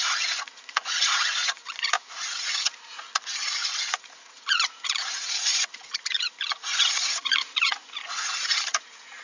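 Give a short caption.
Hand plane shaving the edge of a mahogany plank in quick back-and-forth strokes, more than a dozen of them, each a short rasping scrape.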